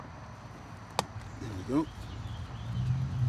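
A single sharp click as the upper vent screw on the lower unit of a Tohatsu MFS20 outboard is worked loose to drain the gear oil. A low steady motor hum comes up near the end.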